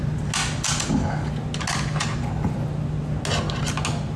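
Sharp plastic clicks and taps, about seven, spaced irregularly, from fingers handling and pressing on the case of a plastic alarm clock. A low steady hum runs underneath.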